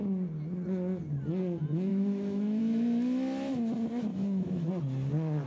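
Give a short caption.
Peugeot 208 rally car's engine revving hard and changing gear, its pitch climbing steeply and dropping sharply again and again, with tyre noise on a wet road. The sound breaks off abruptly a few times where one pass cuts to the next.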